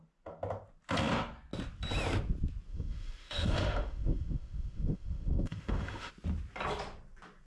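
Cordless drill/driver driving screws into the wooden door and frame in short bursts, mixed with knocks and clatter of wood.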